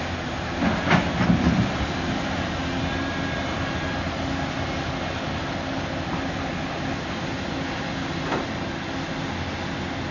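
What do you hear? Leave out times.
Volvo crawler excavator's diesel engine running steadily as it digs.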